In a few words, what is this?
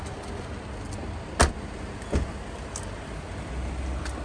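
car door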